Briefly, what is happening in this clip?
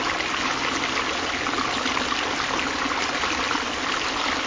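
River rapids: fast white water rushing over and around boulders, a steady, even rush of water.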